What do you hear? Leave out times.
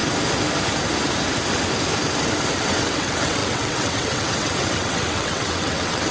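Steady rush of compressed air from a gravity-feed paint spray gun as paint is sprayed.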